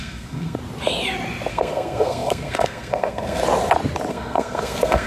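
A few sharp, irregular knocks and clicks, roughly a second apart, over faint background voices.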